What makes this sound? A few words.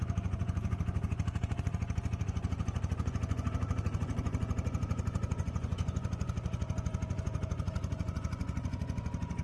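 walking tractor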